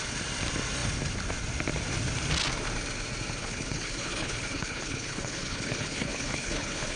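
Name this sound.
motorcycle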